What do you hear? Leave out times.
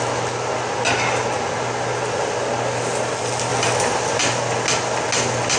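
Spatula knocking against a griddle pan.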